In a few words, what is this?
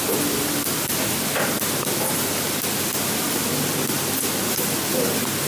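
knitting needles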